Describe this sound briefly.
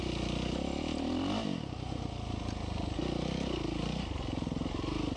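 Engine of an off-road vehicle riding a dirt trail, its pitch rising and falling as the throttle opens and closes.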